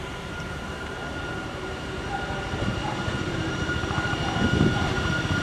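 WAG-12 twin-section electric freight locomotive hauling a container train past at close range. A steady high whine sits over the rumble of wheels on rail, and it all grows louder as the locomotive draws level.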